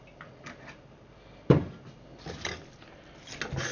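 Kitchen worktop handling noise: scattered light clicks, a single sharp knock about one and a half seconds in, then bursts of clatter and rustling near the end as an artichoke and knife are handled on a cutting board.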